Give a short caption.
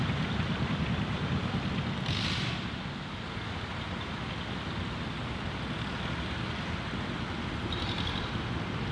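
Distant old tractor engines running, a steady low rumble under outdoor ambience.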